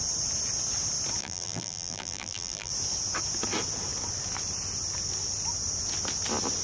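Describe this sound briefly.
A steady, high insect chorus drones throughout. Over it come scattered crackles and rustles of dry leaf litter from footsteps and from the Indian rat snakes being shaken out of the bag onto the ground.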